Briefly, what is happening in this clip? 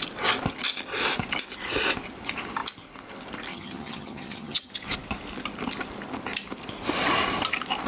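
Close-miked mukbang eating sounds: instant noodles slurped and prawns chewed.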